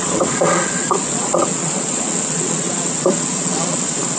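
A few light clicks and knocks from handling a caught fish and a crankbait in a kayak, over a steady high-pitched whine.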